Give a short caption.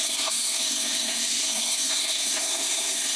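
Small benchtop band saw starting up and running steadily, its narrow blade cutting through a wooden board along a curved line.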